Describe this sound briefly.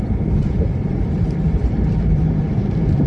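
Airliner cabin noise during the landing roll on the runway.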